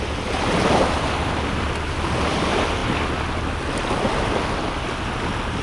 Gently rolling waves on the beach at low tide.